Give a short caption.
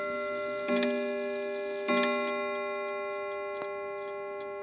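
Antique Lenzkirch mantel clock striking on its coiled wire gong.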